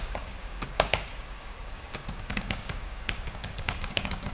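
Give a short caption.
Typing on a computer keyboard: irregular key clicks coming in quick runs with short gaps between.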